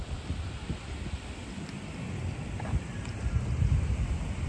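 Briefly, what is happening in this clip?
Wind buffeting the microphone.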